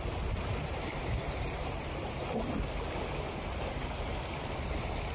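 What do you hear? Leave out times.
Small sea waves lapping and washing against shoreline rocks.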